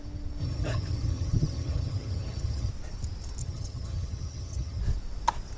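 Night insects, crickets among them, trilling steadily in a high band, with low thumps and rumble close to the microphone near the start and again about one and a half seconds in, and a few sharp clicks later.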